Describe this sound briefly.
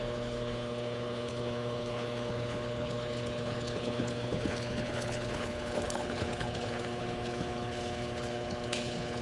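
Steady electrical mains hum made of several constant tones. Under it are faint hoofbeats of a horse loping and circling on arena dirt.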